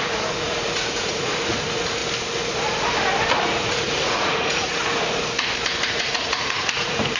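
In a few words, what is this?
staple gun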